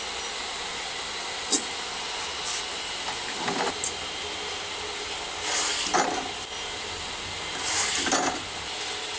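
Steady mechanical hiss of workshop machinery, with a sharp click about one and a half seconds in and three louder swells of hiss spaced about two seconds apart after that.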